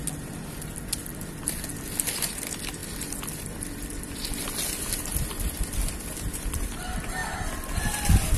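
A rooster crows once, about seven and a half seconds in, over scattered rustles and soft knocks close to the microphone, with a heavier thump near the end.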